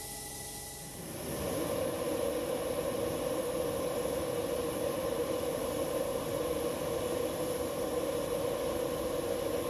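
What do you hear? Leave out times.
Class 91 electric locomotive standing at a platform, giving a steady electrical hum.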